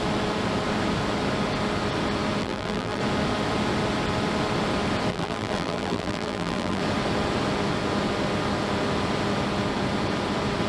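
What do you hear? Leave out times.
Electric motor and propeller of an FPV model aircraft running steadily under wind rush, heard from the camera on board.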